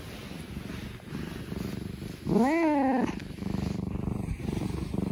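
Tabby cat purring steadily close to the microphone, with one short meow, rising then falling in pitch, about two and a half seconds in.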